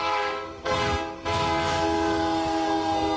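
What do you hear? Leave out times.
Canadian Pacific diesel locomotive's air horn blowing a run of long blasts with short breaks, sounding for a grade crossing, over the low rumble of the approaching freight train.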